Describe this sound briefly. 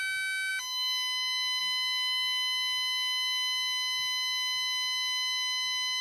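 Texecom intruder alarm's exit tone while the system sets.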